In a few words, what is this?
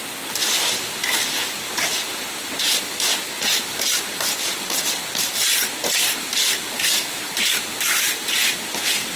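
woodworking tool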